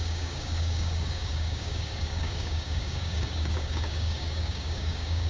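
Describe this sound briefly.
Bus engine and road noise heard from inside the upper deck while travelling, a steady deep rumble.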